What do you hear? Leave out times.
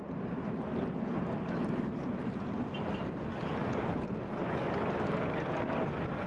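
Airbus A320 passing overhead in a steep climb, its jet engines giving a steady rushing noise.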